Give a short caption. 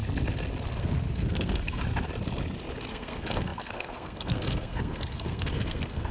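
Wind buffeting the microphone over a steady low rumble, with many short clicks and rattles throughout, typical of a camera carried on a fast descent.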